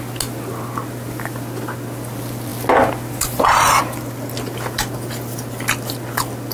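A person eating raw salmon sashimi close to the microphone: quiet chewing and mouth sounds, with a few short breathy bursts a little after two and a half and three and a half seconds in and scattered sharp clicks. A low steady hum runs underneath.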